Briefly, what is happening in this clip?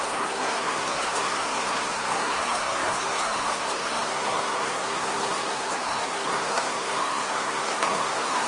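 Steady heavy rain: a dense, even hiss of falling rain with many small drop ticks, and no thunder.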